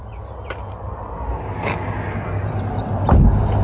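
A Toyota Hiace van's front passenger door is shut with a single heavy thud about three seconds in, after a few light clicks and handling noise.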